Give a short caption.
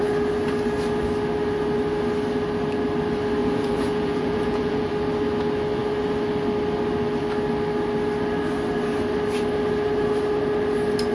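Strong wind over choppy water, a steady rushing noise, with one unchanging hum tone running through it.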